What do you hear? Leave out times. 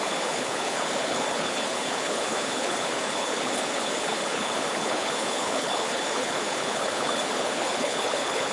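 Steady rushing of a flowing river, an even wash of water noise with a faint steady high whine over it and a few soft ticks.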